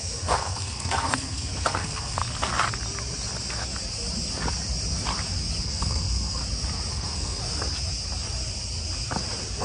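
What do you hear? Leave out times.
Cicadas buzzing steadily in the trees, with wind rumbling on the microphone and scattered footsteps.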